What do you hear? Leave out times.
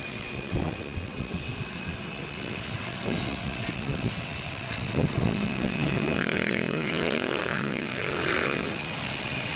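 Airplane engines passing by.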